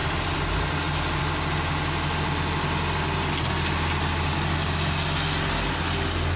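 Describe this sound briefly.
Heavy excavator diesel engine running steadily, with several sharp metallic knocks over the top.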